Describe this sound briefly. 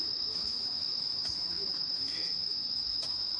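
Steady, high-pitched chirring of night insects, one unbroken chorus with no change in level.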